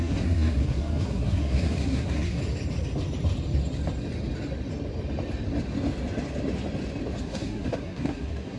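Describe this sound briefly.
Freight cars of a long mixed freight train rolling slowly past up a grade across a trestle bridge: a steady, loud rumble of steel wheels on the rails.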